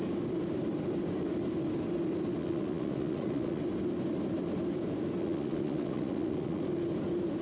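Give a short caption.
Steady cabin noise inside a Boeing 737-800 climbing out after takeoff: the deep, even drone of its CFM56-7B jet engines and the airflow, heard through the cabin.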